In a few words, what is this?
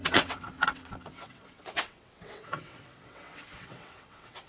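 clutch parts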